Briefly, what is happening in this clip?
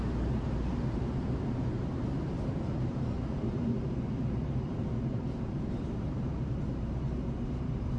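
Train noise.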